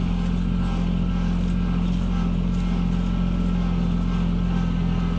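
Compact tractor engine running steadily at a constant speed while the tractor drags a landscape rake along a track.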